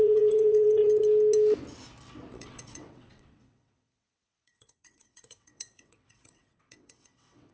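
A loud steady tone for about a second and a half that cuts off suddenly, then a metal teaspoon clinking lightly against a small ceramic espresso cup as it stirs the coffee.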